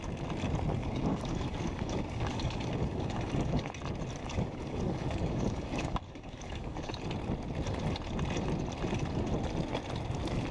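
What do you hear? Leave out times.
Mountain bike rolling fast down a rocky gravel trail: a continuous loud rattle and crunch of the tyres on loose stones, with the bike clattering over the bumps.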